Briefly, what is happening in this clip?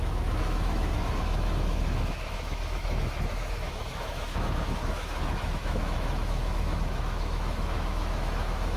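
Heavy diesel construction machinery running steadily and loudly.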